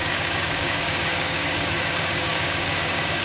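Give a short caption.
A 1998 Chevy Silverado 2500's 5.7-litre V8 idling steadily at about 800 rpm. The idle stays high instead of dropping because the engine is sucking air through a leaking intake manifold gasket via the crankcase.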